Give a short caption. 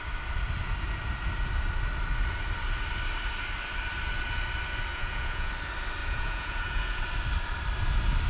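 Boeing 747's four turbofan engines at takeoff thrust as the jet lifts off and climbs away: a deep rumbling roar with a steady high whine above it.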